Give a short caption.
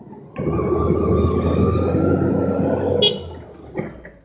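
Forklift truck from the cab.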